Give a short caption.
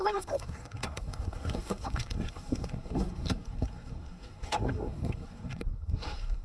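Footsteps and handling noise as a person gets out of a car and walks to its front.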